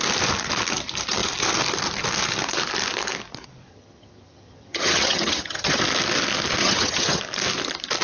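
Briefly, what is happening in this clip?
Thin plastic packaging pouches crinkling as hands handle and fold them.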